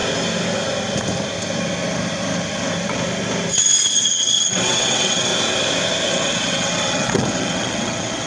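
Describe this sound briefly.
Meat band saw running steadily, its blade squealing high and shrill in three spells as it cuts through catla carp.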